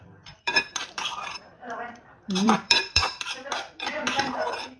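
Metal spoon repeatedly scraping and clinking against a metal bowl as food is scooped up, a string of short, bright strokes.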